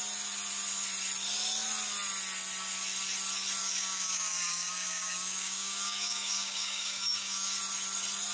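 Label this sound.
power tool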